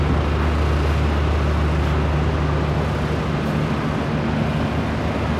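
Steady roar of a turbulent river rushing through rapids, with a low steady hum underneath.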